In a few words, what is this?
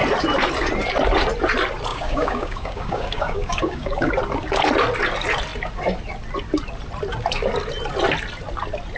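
sea waves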